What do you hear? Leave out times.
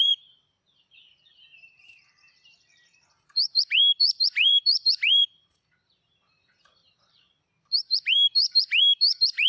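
Yellow-cheeked tit singing.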